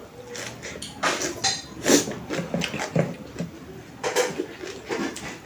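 Close-miked chewing and wet mouth sounds of a person eating by hand, with light scrapes as fingers gather millet rice on the plate.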